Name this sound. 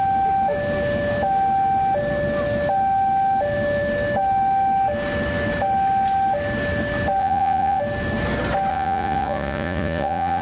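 crossing alarm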